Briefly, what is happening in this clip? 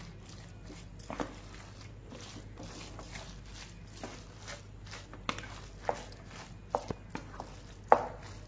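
Wooden spatula stirring and scraping raw beef mince through onion-tomato masala in a nonstick frying pan, with irregular taps and knocks against the pan.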